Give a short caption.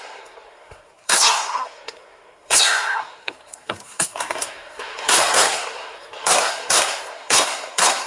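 Pistol shots fired in quick strings of two or more, each cracking loudly and echoing off the range.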